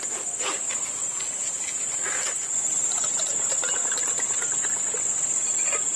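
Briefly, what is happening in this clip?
Crickets chirring steadily at a high pitch, with a few clicks and rustles as a steel thermos flask is opened and coffee is poured into its cup.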